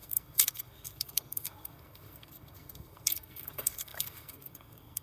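Plastic wrappers of M-Seal epoxy putty sticks crinkling and tearing as they are opened by hand: a string of sharp crackles and ticks, loudest about half a second in and again around three seconds in, over a faint low rumble.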